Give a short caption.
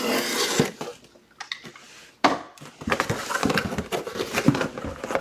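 Cardboard shipping box being opened and unpacked by hand.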